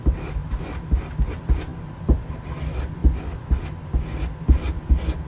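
Squeegee scraping paste across a silkscreen transfer in short, quick strokes, about three a second, each with a soft knock on the surface beneath.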